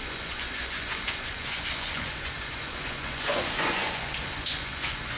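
Chip brush stroking oil-based floor enamel onto a wooden board: light, bristly scratches and small ticks, with a louder scrape about three and a half seconds in.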